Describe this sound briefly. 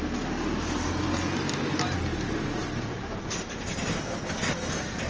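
Interior of a bus on the move: its engine and drivetrain running as a steady low drone.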